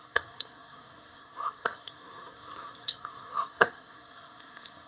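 Soft whispering close to the microphone, broken by a few sharp, wet mouth clicks spaced a second or so apart.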